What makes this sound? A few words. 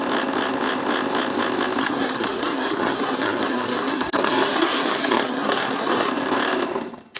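electric drill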